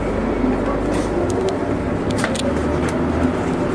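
City bus heard from inside the cabin while under way: a steady engine drone with road noise, and a few light rattles and clicks in the middle.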